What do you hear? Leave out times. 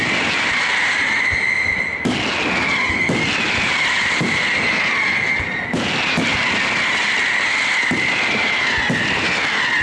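Aerial fireworks going off continuously: a steady, high, wavering whistle from many whistling effects at once, under a run of bangs and crackles.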